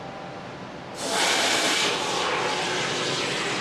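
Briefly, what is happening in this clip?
Can of expanding spray foam insulation spraying.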